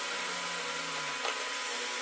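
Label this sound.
hand tools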